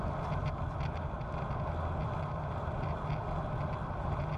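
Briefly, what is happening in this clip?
Wind rushing over a bike-mounted action camera's microphone while a road bike is ridden, mixed with tyre and road noise: a loud, steady rush with most of its weight at the low end and no breaks.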